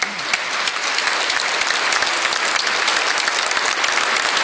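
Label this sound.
applause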